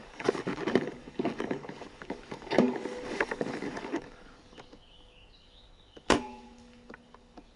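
Rustling and twig crackling from footsteps through leafy undergrowth, then one sharp crack about six seconds in, the shot of a bolt-action spring airsoft sniper rifle, followed by a low tone that lingers for about a second and a half.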